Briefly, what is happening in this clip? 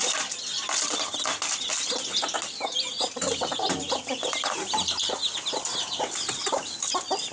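A small flock of naked neck chickens clucking, with high cheeping and many sharp clicks throughout.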